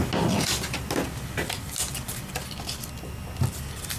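Light taps and paper rustling as sticky notes are pressed down by hand to hold a stencil on a card on a tabletop: a few scattered soft taps, the clearest about two seconds in.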